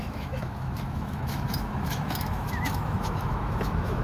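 Small hard wheels of two taped-together dollies rolling over rough asphalt: a steady rumble with scattered clicks and clatter.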